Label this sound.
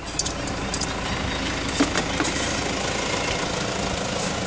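birds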